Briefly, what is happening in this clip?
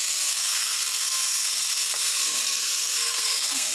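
Corded electric jigsaw cutting through wooden pallet deck boards, faint: a steady motor whine over the rasp of the blade.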